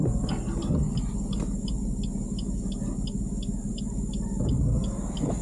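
Insects calling: a steady high-pitched drone with short regular chirps about three a second, over a low rumble.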